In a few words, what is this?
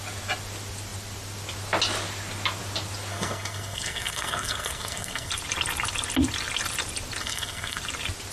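water pouring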